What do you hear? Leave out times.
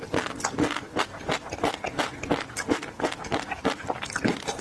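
Close-miked chewing of a mouthful of peanut sauce and garlic.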